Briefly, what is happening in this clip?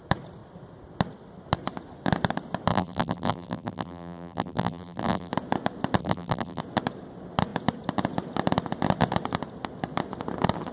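Aerial fireworks display.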